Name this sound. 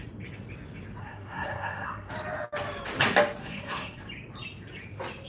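rooster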